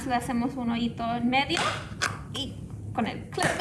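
An unbent paper clip being forced through the bottom of a cup, giving three sharp clicks a second or so apart as the point pokes through; it is a little hard to poke through. Low speech runs under the first half.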